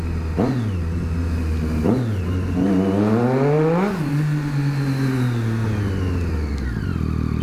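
Triumph Street Triple's inline three-cylinder engine while riding: two short throttle blips, then a longer pull up through the revs about two and a half seconds in, followed by a long fall in pitch as the throttle is rolled off, settling low near the end.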